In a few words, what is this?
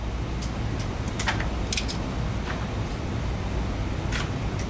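revolver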